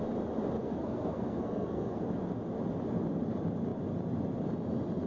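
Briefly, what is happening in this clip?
Steady roar inside an airliner cabin during the landing roll on a wet runway: engine and rolling noise with no sudden changes.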